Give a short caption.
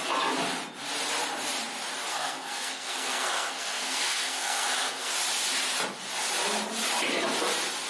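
Long wooden straight-edge scraped across wet wall plaster, a rough rubbing.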